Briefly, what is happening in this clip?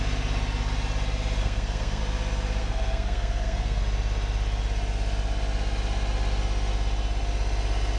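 Honda Acty HA4 kei truck's small three-cylinder engine idling steadily, heard from inside the cab.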